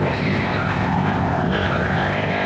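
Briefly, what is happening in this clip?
Several racing quad (ATV) engines revving hard and easing off as the quads race around a dirt motocross track, many rising and falling engine pitches overlapping.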